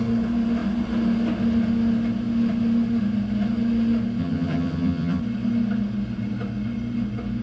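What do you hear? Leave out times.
An electric motor running steadily.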